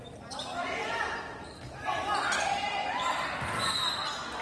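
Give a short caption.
Indoor volleyball play in a large, echoing gym: a volleyball being struck and hitting the floor several times, under continual shouting from players and spectators.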